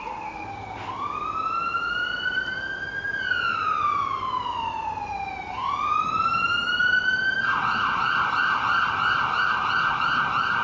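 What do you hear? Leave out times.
Emergency vehicle siren wailing in slow rising and falling sweeps.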